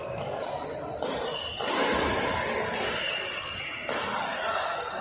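Racket hits on shuttlecocks and players' footwork echoing in a large indoor badminton hall.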